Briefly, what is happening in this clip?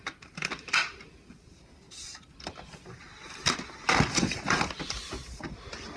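Sharp plastic clicks and clacks of a DVD and its plastic case being handled at an open DVD player tray: a few single clicks.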